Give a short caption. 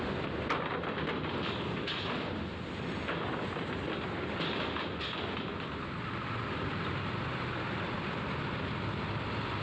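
Large coach bus engine running as the bus drives past close by and rolls onto a ferry's steel loading ramp.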